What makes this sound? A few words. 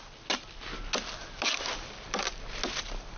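knife chopping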